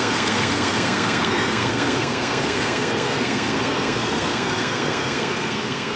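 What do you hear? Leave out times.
Freight train of stake flat wagons running past at speed: a loud, steady noise of wagon wheels on rails.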